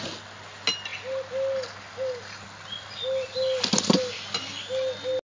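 A dove cooing over and over in short arched notes, with a few sharp metal clinks as fried gujiya are tipped onto a steel plate; the loudest clink comes about four seconds in. Small birds chirp briefly in between, and the sound cuts out just before the end.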